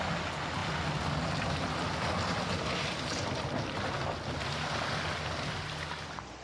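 Wind buffeting the microphone over sea water washing around a paddled folding kayak, a steady rushing noise. About six seconds in it turns quieter, with a few short knocks.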